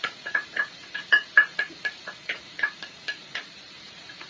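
Quick clinking of a small stainless steel bowl, about four ringing knocks a second, as chopped onion is knocked out of it into a frying pan; the knocking stops a little after halfway.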